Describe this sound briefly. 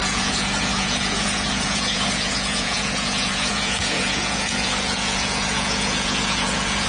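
Aquarium filtration running: a steady rush of circulating water over a low, even pump hum.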